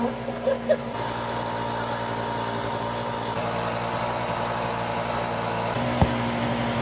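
A steady engine-like hum, with a few sharp knocks of a tool striking wood near the end, just under a second apart.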